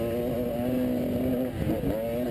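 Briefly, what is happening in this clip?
Motocross bike's engine, close up from the rider's helmet, being raced hard: its pitch climbs and drops again and again as the rider accelerates, shifts and backs off through the turns.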